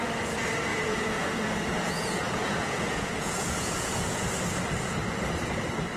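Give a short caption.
NJ Transit bilevel passenger coaches rolling past at speed behind an electric locomotive: loud, steady wheel-on-rail running noise.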